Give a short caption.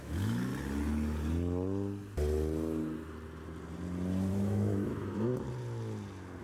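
A car accelerating away with its engine revving up in pitch.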